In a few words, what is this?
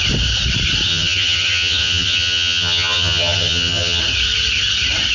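cicada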